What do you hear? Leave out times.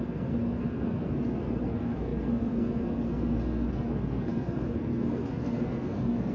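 Shinkansen train moving slowly alongside the platform.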